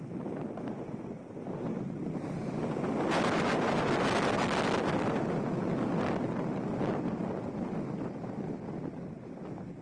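Wind buffeting the microphone of a camera moving along a road, a loud rushing noise that surges in strong gusts right at the start and again from about three seconds in, then eases off.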